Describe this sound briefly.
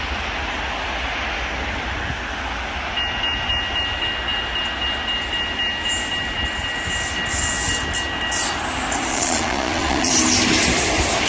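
Coupled Siemens Combino trams running on their rails with a steady rumble.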